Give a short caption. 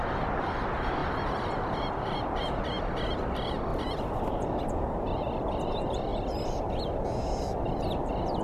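Outdoor nature ambience.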